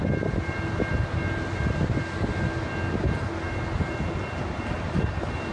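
Distant diesel locomotive horn held in one long steady chord as the train approaches, over a low gusty rumble of wind on the microphone.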